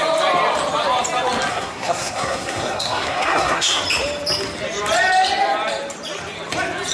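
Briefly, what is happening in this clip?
Basketball game play in a gym: a ball bouncing on the hardwood court, short high sneaker squeaks, and players' and spectators' voices, all echoing in the hall.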